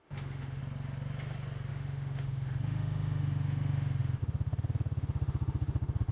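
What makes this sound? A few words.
petrol engine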